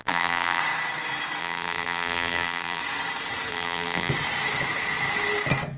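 Black & Decker Firestorm cordless circular saw crosscutting a wooden board: the motor starts suddenly, runs steadily at full speed through the cut, then winds down near the end.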